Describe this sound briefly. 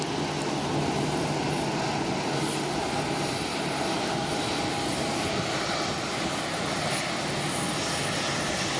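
Jet engines of an Airbus A321, CFM56 turbofans, on final approach and landing: a loud, steady rushing noise.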